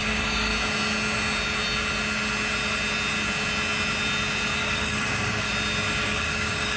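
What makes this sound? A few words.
power tool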